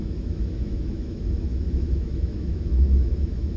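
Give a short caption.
Virginia Railway Express Gallery IV bilevel trailer car rolling along the track, heard inside from an upper-deck seat: a steady low rumble.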